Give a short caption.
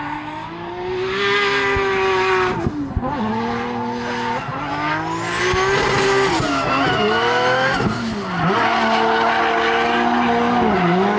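Nissan Skyline drift car's engine revving up and down repeatedly through drifts, with tyre squeal.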